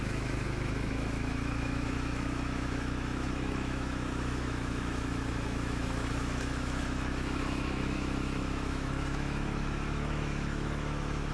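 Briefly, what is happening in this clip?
ATV engine running steadily as the quad is ridden, its pitch rising and falling slightly with the throttle.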